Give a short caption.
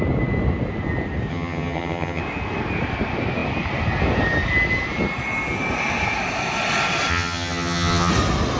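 Boeing 787-9's Rolls-Royce Trent 1000 jet engines on landing approach, passing low overhead.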